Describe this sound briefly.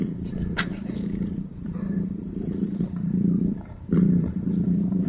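Mother cat purring steadily while her newborn kittens nurse.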